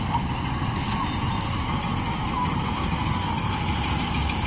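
Combine harvester running while cutting wheat, a steady mechanical rumble with no breaks.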